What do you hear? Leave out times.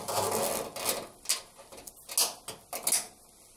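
Corrugated plastic washing-machine drain hose being pushed through the opening in the cabinet's back.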